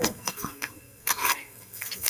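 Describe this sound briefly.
Gloved hands handling a trading card and a clear plastic card holder: light rustling, clicks and taps.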